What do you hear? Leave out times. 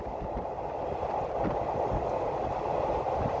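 Passenger train running at speed, heard from inside the carriage: a steady rumble of wheels on rail with scattered faint clicks.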